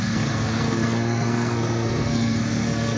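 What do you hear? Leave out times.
Arctic Cat F7 snowmobile's two-stroke twin engine, fitted with a D&D aftermarket pipe and a Jaws silencer can, running at steady high revs.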